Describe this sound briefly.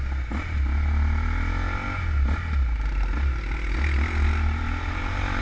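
Off-road trail motorcycle engine running and revving as it is ridden, heard from on the bike, with a heavy fluctuating low rumble underneath.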